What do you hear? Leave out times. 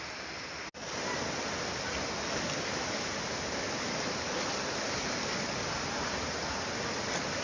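Steady rushing of the Chenab river in flood, its swollen, fast-running water above the danger mark.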